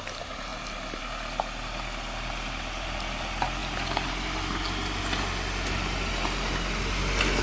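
Ford Endeavour SUV's diesel engine running slowly as it creeps closer over a rocky dirt track, growing steadily louder, with occasional clicks of loose stones under the tyres.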